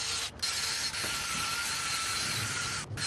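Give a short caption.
Cordless drill spinning a scrub brush on a soapy car floor carpet: a steady motor whine over the brush scrubbing.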